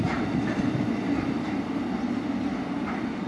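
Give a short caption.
Freight train wagons rolling past on the rails, a steady rumble of wheels that fades as the last wagons go by and the train draws away.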